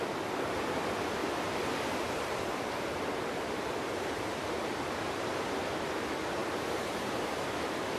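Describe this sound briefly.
Steady, even rushing noise with no distinct events, unchanged across the picture cuts.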